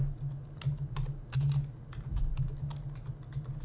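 Typing on a computer keyboard: an irregular run of key clicks as a short line of text is entered.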